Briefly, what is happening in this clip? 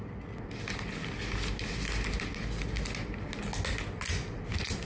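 Irregular crinkling and rustling of something being handled, full of small clicks.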